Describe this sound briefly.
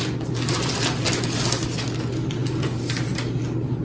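Paper and wrapping being handled, a dense run of small crackles and rustles as a gift card or present is opened, over a steady low hum.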